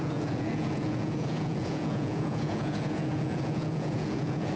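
Steady mechanical hum with a low drone of fixed pitch and an even noisy hiss over it.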